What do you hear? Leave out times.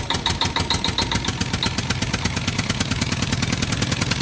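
Diesel tractor engine chugging, its beat starting slow and quickening steadily, like an engine picking up revs.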